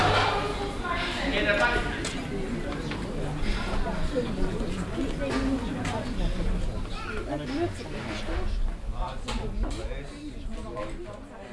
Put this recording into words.
a tourist restaurant outdoor and indoar at the biggest european earh damm, soundmap nrw - social ambiences and topographic field recordings